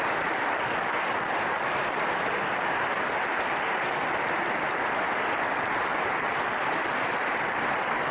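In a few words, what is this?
applause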